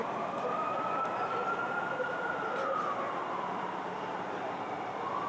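Emergency-vehicle siren in a slow wail, rising, falling back about four seconds in, then rising again near the end, over a steady hum of city traffic.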